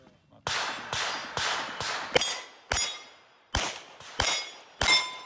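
A Heckler & Koch USP Expert 9 mm pistol fired about ten times in quick succession, roughly two shots a second, at steel plates. The struck plates ring after many of the shots.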